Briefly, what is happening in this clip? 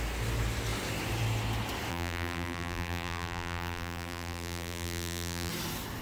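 Road traffic close by: car engines rumbling and tyre noise of cars passing in the nearest lane.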